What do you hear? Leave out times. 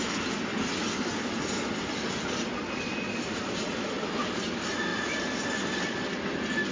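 A container freight train rolling past.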